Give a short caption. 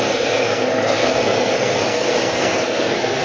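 Drum floor sander running steadily as it sands a wooden floor: a loud, even motor and grit noise with a constant hum in it, the hiss dipping briefly a few times.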